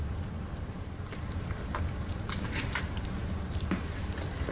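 A hand stirring warm liquid into whole wheat flour in a mixing bowl: soft rustling and squishing, with a few faint clicks from about two seconds in, over a low steady hum.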